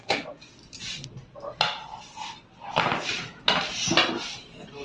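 Sheet-metal chassis of an opened lamination machine clattering and knocking on a wooden bench as it is tilted, handled and set down: a run of sharp metallic rattles, loudest about three to four seconds in.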